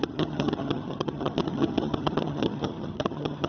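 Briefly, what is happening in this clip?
Fireworks going off in a rapid, continuous string of sharp pops and crackles.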